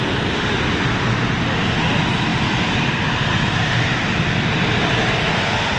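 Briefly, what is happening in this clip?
Harrier jump jet hovering, its Rolls-Royce Pegasus turbofan running loud and steady at hover thrust, with a higher whine that slowly swells and fades.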